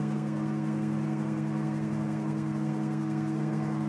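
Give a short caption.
RAF 2000 gyroplane's engine and propeller running steadily in flight, a loud drone.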